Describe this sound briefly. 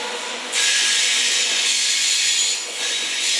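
Container freight train hauled by an EF210 electric locomotive passing close by: steel wheels running on the rails in a loud, steady hiss, with thin squealing tones at times.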